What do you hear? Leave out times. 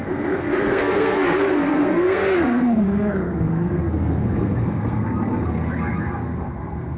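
A string of motorcycles riding past one after another, each engine note rising as it comes close and falling away as it passes.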